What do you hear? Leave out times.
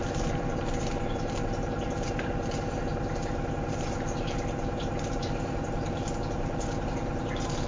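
Small kitchen knife chopping cauliflower florets into fine crumbs held in the hand: faint, irregular crisp clicks as the blade cuts through the florets, over a steady background hum.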